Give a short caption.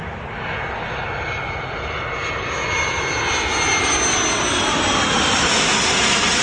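Business jet on final approach passing low overhead.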